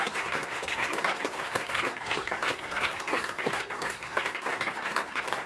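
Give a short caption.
Audience applauding: many hands clapping at once in a dense, continuous run.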